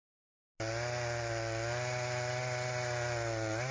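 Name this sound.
chainsaw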